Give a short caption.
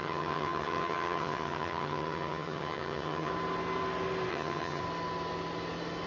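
Hoover Commercial C1125 upright vacuum switched on with a click.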